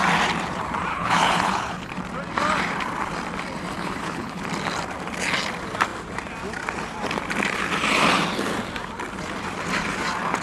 Aachener Weiher Köln
11.01.2009 15:00 Aachener Weiher: Eis, Schlittschuhläufer / little pond, ice, skater
11 January 2009